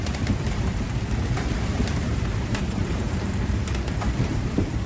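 Storm noise aboard a motor cruiser running through rough water: a steady loud rush of wind and rain on the flybridge's clear vinyl enclosure over a deep rumble, with sharp ticks of raindrops striking throughout.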